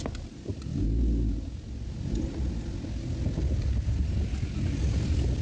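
Car driving on a road: a steady low rumble of road and engine noise, with a few faint clicks.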